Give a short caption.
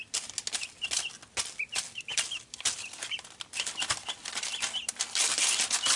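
Young chicks pecking at watermelon on newspaper, a busy run of quick taps and paper rustles, with many short, soft peeps throughout.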